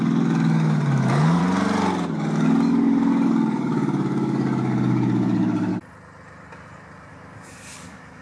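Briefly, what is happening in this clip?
Heavy diesel log truck engine revving as the loaded truck pulls away, its pitch rising and falling over and over.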